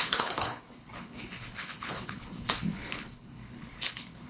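Box cutter blade slicing and scraping cured expanding spray foam off a PVC pipe: a quick run of short rasping cuts, then fewer, fainter ones.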